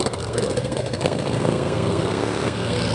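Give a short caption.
Several racing lawn tractors' small engines running together, revving up and down as the tractors pull away on the dirt track.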